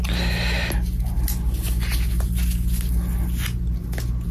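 Handling noise of a watch band being wrapped around a wrist: a short rubbing sound near the start, then a few light clicks. A steady low hum runs underneath.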